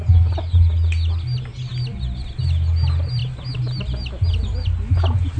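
Chickens clucking, with a quick, steady run of high peeping calls, about three or four a second, over a low rumble.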